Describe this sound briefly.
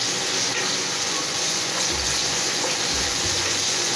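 Shredded cabbage and carrot sizzling in hot oil in a non-stick wok, stirred with a wooden spatula. The frying hiss is steady, broken by a few sharp clacks of the spatula against the pan.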